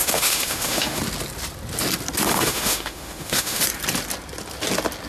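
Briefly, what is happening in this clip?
Footsteps on loose gravel railway ballast, an uneven series of steps.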